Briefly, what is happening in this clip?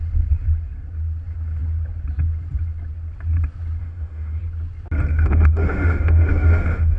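Water rushing and splashing along the hull of an Alberg 30 sailboat under sail, with wind buffeting the microphone as a steady low rumble.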